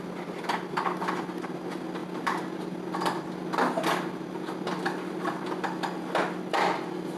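Scattered light plastic clicks and taps as the valance on a white horizontal window blind's headrail is pressed into place and adjusted by hand, at irregular intervals, the sharpest click about six and a half seconds in. A faint steady hum runs underneath.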